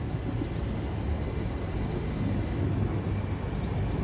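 Electric multiple unit train approaching along a station platform, a steady low rumble of wheels and traction on the rails. Faint bird chirps sound above it now and then.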